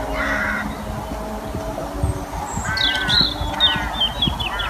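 Crows cawing, one harsh call about half a second in and three more in quick succession in the second half. A smaller bird gives a run of quick falling chirps near the end.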